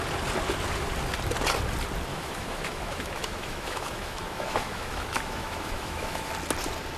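Harbour waterfront ambience: a steady low rumble of boat traffic and wind, with scattered light clicks. A faint steady whine comes in about five seconds in and lasts roughly two seconds.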